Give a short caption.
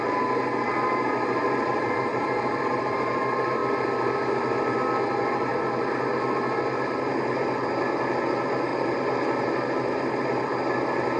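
USA Trains SD70 large-scale model locomotive running steadily at full throttle while pulling against a scale under load: a continuous mechanical whirr from its motor blocks and gearing.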